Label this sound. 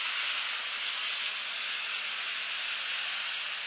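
rain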